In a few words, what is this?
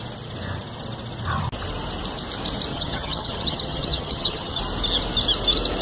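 insects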